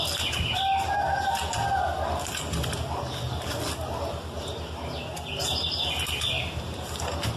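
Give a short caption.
Scissors snipping through thick, putty-like slime: sharp clicks of the blades closing, with sticky rustling as the slime is handled.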